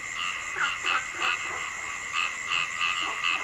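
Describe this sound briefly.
Night-time ambience.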